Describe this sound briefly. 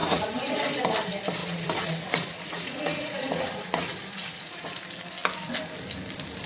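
Pork pieces sizzling as they fry in a wok in their own rendered fat with a little added oil, while a spatula stirs and scrapes them across the pan in short, repeated strokes.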